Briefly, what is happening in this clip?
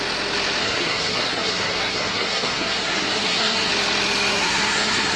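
Massey Ferguson 590 tractor's four-cylinder Perkins diesel engine idling steadily.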